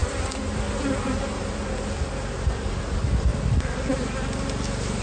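Honeybees buzzing in a steady hum around an opened hive, with single bees droning past now and then. A few dull low bumps come about three to four seconds in.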